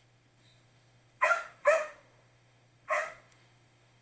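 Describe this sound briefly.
A dog barking in single short barks, about six in all.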